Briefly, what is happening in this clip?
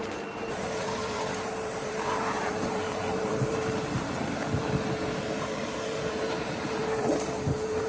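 Sebo Automatic upright vacuum cleaner running with a steady motor whine while it is worked over a coarse doormat, sucking up dirt and fluff.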